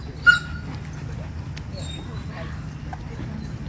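A German Shepherd gives a single sharp, high yip about half a second in, over a steady low background rumble.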